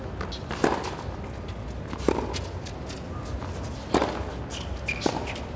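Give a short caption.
Tennis rally.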